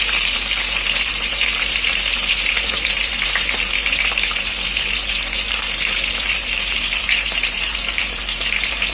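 Floured trout fillets frying in shallow oil in a non-stick frying pan: a steady sizzling hiss with fine crackles.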